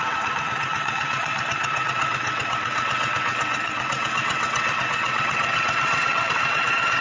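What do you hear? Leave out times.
Walk-behind hand tractor's single-cylinder diesel engine chugging fast and evenly while ploughing, with a thin steady high whine over it.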